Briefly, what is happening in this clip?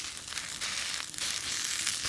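Rice frying in a wok-style pan over a wood fire, a steady sizzle with a metal ladle scraping and clicking against the pan as it is stirred and tossed.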